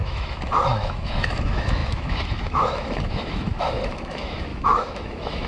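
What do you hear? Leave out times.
A mountain biker breathing hard under exertion.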